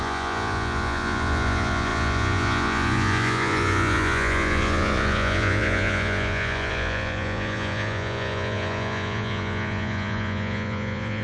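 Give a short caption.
Aerodrome Airplanes Fokker D7 replica biplane in flight.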